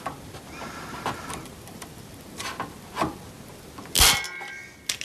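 Spring-loaded desoldering pump (solder sucker) firing once about four seconds in: a sharp snap of the released plunger sucking molten solder out of a circuit-board hole, with a short metallic ring after it. A few faint taps of handling come before it.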